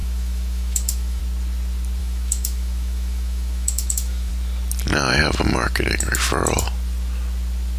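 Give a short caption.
Computer mouse clicks as folders are opened in File Explorer.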